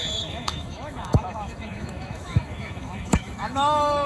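A volleyball being struck by hand: two sharp smacks about two seconds apart, with a softer hit between them.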